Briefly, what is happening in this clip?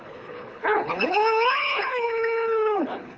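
Cats yowling and meowing in long calls that rise and fall, one after another, with a dog's short, sharp barks in between.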